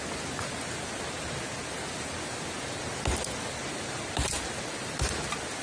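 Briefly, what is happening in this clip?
Benman survival axe with a 600 g carbon-steel head chopping into a dry log.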